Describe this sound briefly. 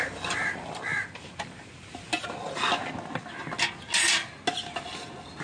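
A metal slotted ladle stirring meat in a metal cooking pot, clinking and scraping against the pot.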